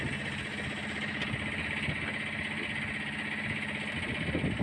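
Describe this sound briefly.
Fishing boat's engine running steadily with an even, rapid beat.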